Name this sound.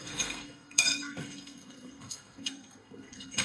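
cutlery on bowl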